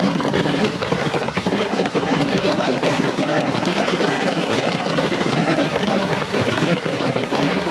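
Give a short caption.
Steady wind rush buffeting the microphone of a 2010 Ducati Multistrada riding at about 30 to 50 mph, with the bike's engine and tyre noise mixed underneath.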